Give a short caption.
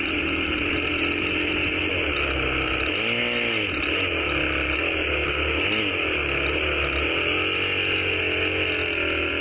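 Honda CRF250R dirt bike's four-stroke single-cylinder engine under way, heard from the rider's seat. The engine pitch rises and falls over and over as the throttle is worked, with a couple of sharp dips.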